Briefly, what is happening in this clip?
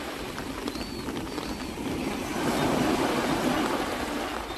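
Sea surf.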